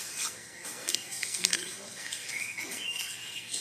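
Coffee bag rustling and crinkling in scattered short strokes as it is handled and lifted from the shelf, over faint shop background voices.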